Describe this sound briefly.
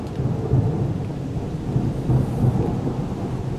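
Rolling thunder.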